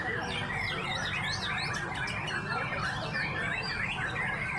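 Many caged white-rumped shamas singing at once: a dense, overlapping chorus of quick whistles and trills that never pauses, over a steady low hum.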